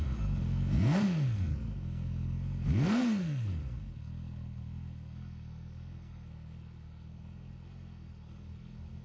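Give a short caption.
2022 Suzuki Katana's 999 cc inline-four engine idling steadily.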